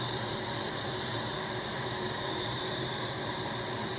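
Dental suction tip running, a steady airy hiss.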